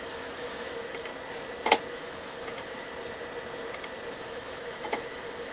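Computer mouse and keyboard clicks: a few single and paired clicks, the loudest about one and a half seconds in, over a steady faint hum.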